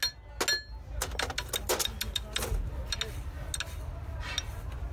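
Sharp, ringing metal-on-metal taps and clinks as a steel rod strikes the synchro hub and gear stack on a truck gearbox mainshaft, with a quick run of taps between about one and two and a half seconds in, then scattered ones.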